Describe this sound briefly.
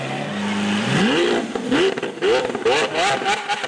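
Lamborghini Aventador's V12 with a sports exhaust being revved over and over, the exhaust crackling and popping rapidly.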